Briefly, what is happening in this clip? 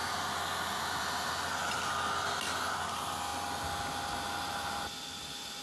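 Handheld embossing heat tool blowing steadily as it melts embossing powder on a metal frame.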